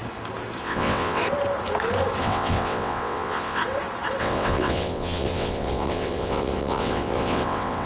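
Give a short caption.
Lurchers running and playing on a grass lawn: scattered paw thuds and rustles on the turf.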